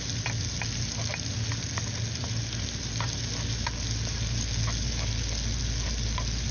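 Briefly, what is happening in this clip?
Garlic, onion, tomato and shrimp sizzling steadily in hot oil in a pan while being sautéed, with a spatula stirring and scraping and clicking against the pan now and then.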